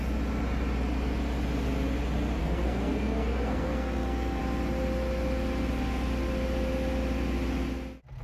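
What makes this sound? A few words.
crane engine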